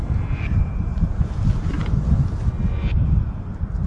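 Wind buffeting the microphone as an uneven low rumble, with two faint clicks about a second apart in the middle.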